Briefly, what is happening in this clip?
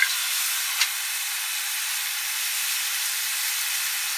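Frog pieces and lemongrass sizzling in a hot wok, a steady high hiss.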